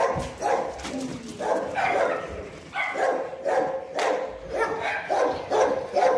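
A dog barking over and over, about two barks a second, without a break.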